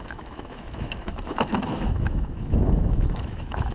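Enduro mountain bike rolling down a rough dirt and stone trail: tyre rumble with scattered clicks and rattles from the bike. Wind buffets the microphone, heavier around the middle.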